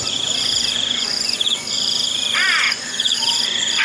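Insects, cricket-like, trilling in repeated high buzzy runs of about a second each. A short chirping animal call comes about two and a half seconds in, and a series of short calls begins near the end.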